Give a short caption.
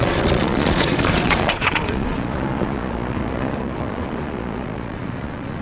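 Steady hiss of rain on a wet street.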